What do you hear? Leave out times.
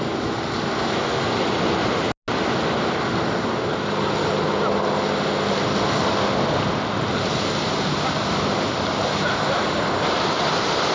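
Sea surf washing on the shore in slow swells, with wind buffeting the microphone and a faint steady low hum underneath.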